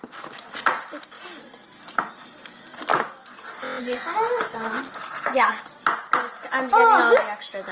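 A utensil stirring and scraping slime in a plastic bowl, knocking sharply against the bowl several times at irregular intervals. A child's brief wordless voice sounds come in the second half, the loudest near the end.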